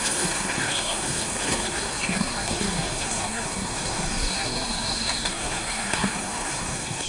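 Outdoor ambience of a rainforest clearing: a steady faint hiss with scattered soft ticks and knocks and a few low animal sounds. Near the end it changes to a quieter, duller background.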